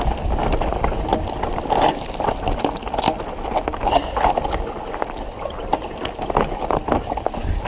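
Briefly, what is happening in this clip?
Mountain bike rolling over a rocky trail: tyres crunching on stones, with the chain and frame rattling in quick irregular clatters at every bump, over a low rumble.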